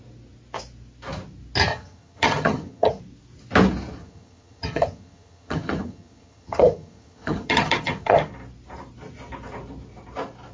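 Pressed gym chalk reforms being set down one after another into a bowl of loose chalk powder: about a dozen soft knocks and taps at uneven intervals, the loudest a little past the middle.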